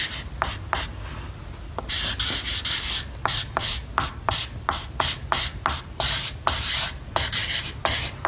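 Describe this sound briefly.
Sharpie permanent marker writing letters on a sheet of paper in many short strokes.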